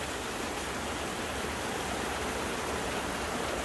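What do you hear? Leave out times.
Heavy rain pouring onto a flooded paved courtyard.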